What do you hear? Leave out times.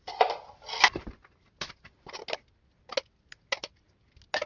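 A metal spoon scooping wet garlic, shallot and rosemary paste from a plastic cup and spreading it over a raw chuck roast: a string of short, irregular scrapes and dabs.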